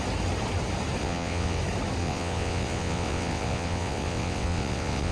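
Small creek's fast water rushing steadily over rocks in a shallow riffle.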